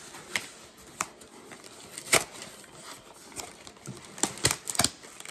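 Handling noise from a cardboard box being moved about close to the microphone: a scatter of sharp knocks and clicks, the loudest about two seconds in and a quick cluster of them near the end.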